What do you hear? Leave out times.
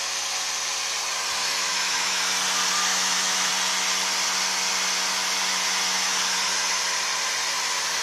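AMD Radeon HD 6990 graphics card's blower fan running at high speed: a loud, steady whoosh with a whine of several steady tones underneath.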